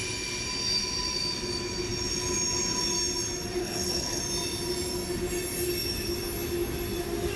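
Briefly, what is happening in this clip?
CSX freight train rolling by, its wheels squealing against the rails in long, thin high-pitched whines that drift slowly in pitch, over a steady low drone.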